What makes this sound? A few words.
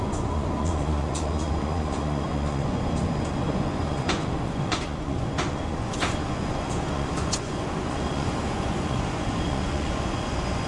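traffic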